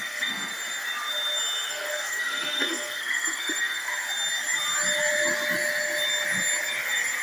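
Stick vacuum cleaner running steadily with a high motor whine as its floor head is pushed over a hardwood floor, with a few low bumps along the way.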